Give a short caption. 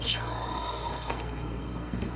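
Hands patting and rubbing seasoning into raw chicken breasts on a plastic cutting board.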